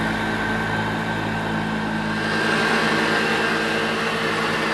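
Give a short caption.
Hoover Exclusive Dirtsearcher 275-watt upright vacuum cleaner running, its motor giving a steady hum with a high whine while its beater brush sweeps rolled oats and tea leaves off the carpet.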